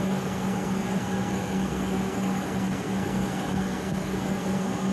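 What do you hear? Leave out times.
Comeng electric train standing at the platform, its onboard equipment giving a steady hum: a low drone with a thin high tone over it.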